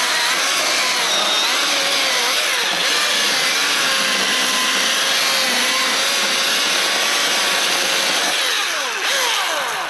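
Milwaukee M18 cordless chainsaw cutting through a log, its electric motor running steadily under load as the chain bites the wood. Near the end the motor's pitch falls as it winds down.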